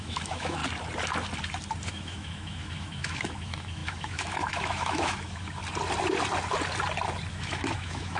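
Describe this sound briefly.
Muddy ditch water being bailed out with a plastic bucket.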